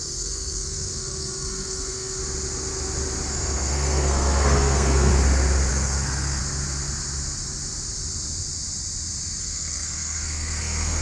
Baolin Rd., Linkou Dist., New Taipei City - Cicadas cry
Cicadas cry, Bird calls, traffic sound
Sony PCM D50